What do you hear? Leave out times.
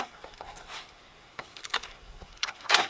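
Wood breaking: irregular sharp cracks and snaps mixed with short rasping bursts, as sticks or poles are broken and split.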